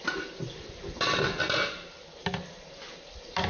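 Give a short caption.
A ladle clinks and scrapes irregularly against a steel cooking pot as chopped moringa (sohanjna) is stirred over a wood fire, over a faint steady sizzle.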